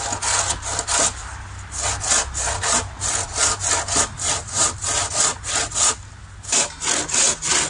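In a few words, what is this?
handsaw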